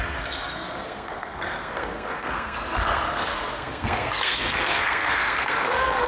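Table tennis balls knocking on the table and bats: irregular sharp clicks, each with a brief high ping.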